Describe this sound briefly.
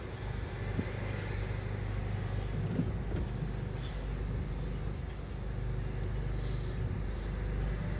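Steady low rumble of a stationary car's idling engine heard from inside the cabin.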